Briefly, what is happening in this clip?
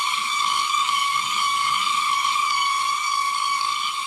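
Food processor motor running at a steady high whine, blending a thick mushroom filling.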